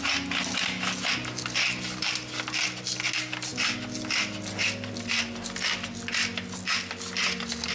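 Black pepper being ground over the pot of liver: a steady run of short, crackling grinds, about two to three a second, that stops shortly before the end.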